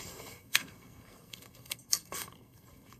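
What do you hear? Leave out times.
A few light, sharp clinks and scrapes of a metal ladle against a pot as it works through cooking noodles, over a faint low background.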